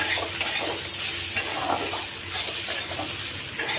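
Flat spatula scraping and turning poha (flattened rice) around a kadai in irregular strokes, over a light sizzle of frying.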